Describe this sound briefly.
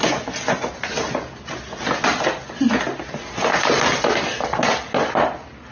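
Stiff paper shopping bag rustling and crinkling in irregular bursts as it is handled, fitted over a small dog and lifted by its handles.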